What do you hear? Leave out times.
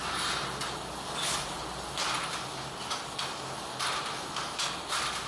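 Wooden korvai handloom in use: irregular knocks and clacks of the wooden frame and beater.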